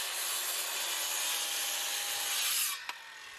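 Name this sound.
circular saw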